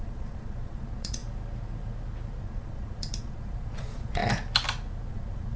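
Computer mouse clicking while drawing, about five sharp, irregular clicks with a louder pair about four and a half seconds in, over a low steady hum.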